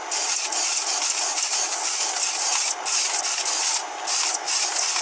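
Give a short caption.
Hart and DeWalt 20-volt brushless cordless drills running together, spade bits boring a row of 3/8-inch holes through a 2x4, the motor whine wavering as the bits cut.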